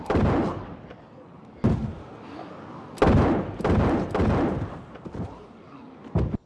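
Gunfire in a firefight: about half a dozen sharp shots at uneven intervals, some half a second apart, others more than a second apart, each with a ringing echo tail. The sound cuts off suddenly near the end.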